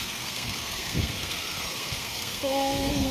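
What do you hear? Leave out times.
Heavy rain and hail pelting a concrete rooftop, making a dense, steady hiss, while storm wind gusts buffet the microphone.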